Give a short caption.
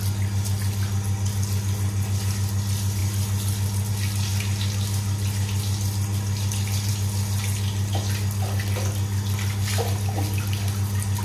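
Water running from a hose into a plastic basin and over a wet puppy's coat, splashing steadily. A steady low hum sounds under the water throughout.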